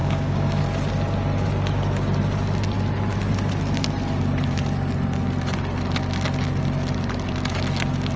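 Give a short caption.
Quad bike (ATV) engine running steadily under load as it drags a large log over muddy ground, with scattered crackles and snaps of wood.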